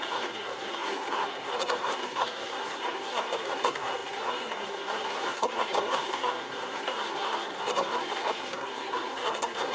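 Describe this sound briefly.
Kushlan electric cement mixer converted to a compost sifter, running steadily: the motor hums as it turns a wire-mesh screen drum, and compost tumbles and rattles inside the drum.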